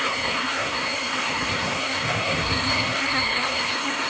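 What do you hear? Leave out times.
Electric core drilling machine with a diamond core bit running while it bores through a building's outer wall.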